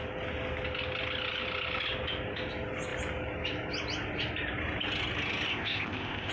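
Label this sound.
finch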